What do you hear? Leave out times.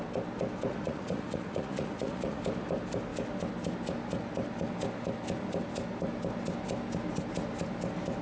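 Kitchen knife rapidly slicing a rolled bundle of shiso leaves into fine strips on a plastic cutting board.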